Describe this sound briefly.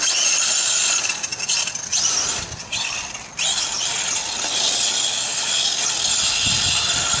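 Brushless electric RC buggy with a 3660 motor driving across grass: a high-pitched motor and gear whine that surges and eases with the throttle.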